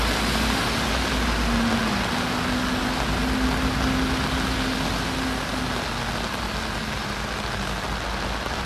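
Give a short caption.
Heavy rain pouring steadily onto pavement, a dense even hiss, with a low droning tone under it that wavers slowly in pitch and drops out briefly a couple of times.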